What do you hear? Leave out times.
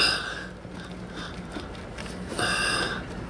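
Rubber heater hoses and plastic coupler being worked by hand: light clicks and rubbing throughout.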